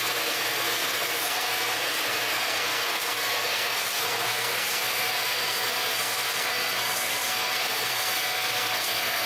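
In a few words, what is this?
train horn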